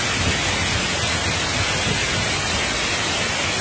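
Loud, steady rush of a fast-flowing flood torrent churning over rocks and around a stranded car.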